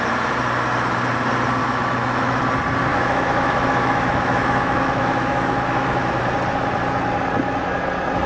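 An engine running steadily at idle: a constant hum with several held tones.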